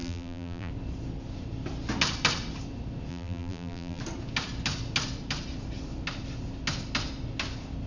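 Chalk on a blackboard while writing: a series of short, sharp, irregular taps and clicks as the strokes land, over a steady low room hum.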